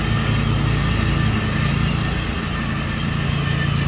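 Small gasoline engines running steadily, a continuous low drone with no change in pitch.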